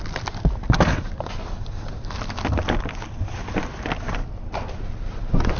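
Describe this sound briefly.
Plastic trash bags rustling and crinkling in irregular bursts as hands dig through bagged produce in a dumpster.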